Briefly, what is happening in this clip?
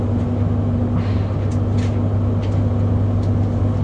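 Steady hum inside an electric commuter train carriage standing at a station platform.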